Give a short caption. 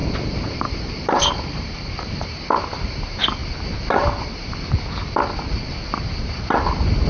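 Tennis rally on a hard court.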